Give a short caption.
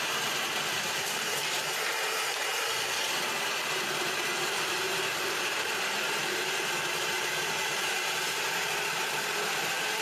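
Macroza handheld electric wall chaser milling a curved channel into perforated clay-block masonry, running steadily under load without a break.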